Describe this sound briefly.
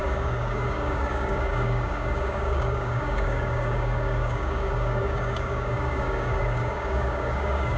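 Grizzly gunsmith metal lathe running under load while a large twist drill in the tailstock bores deep into a spinning steel bar: a steady motor and gear hum with a few faint ticks.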